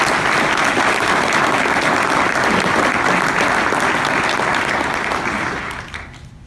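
Audience applauding: many hands clapping together, which dies away near the end.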